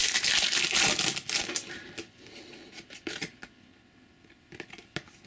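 A shiny foil trading-card pack being torn open and crinkled for about the first two seconds, followed by a few light clicks and taps as the cards are taken out and handled.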